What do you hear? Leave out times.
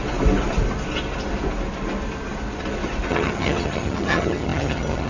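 Diesel engine of a heavy mining machine running steadily, heard from inside its cab, with a continuous rumble and scattered rattles and clatter as it moves slowly.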